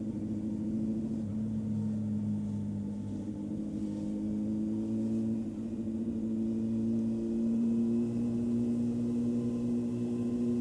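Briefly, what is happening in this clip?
A 2000 Honda CB600F Hornet's inline-four engine at a steady cruise.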